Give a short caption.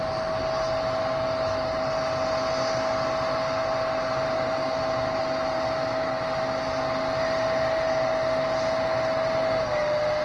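John Deere combine harvester running steadily.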